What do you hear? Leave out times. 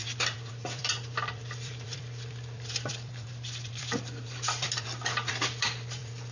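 Hand wrench and ratchet working the 11 mm bolts of a drive shaft's yoke flange: irregular metallic clicking and clinking.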